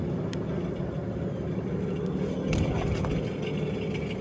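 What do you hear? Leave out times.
Yamaha jet boat inboard engine idling steadily, just started for a freshwater flush.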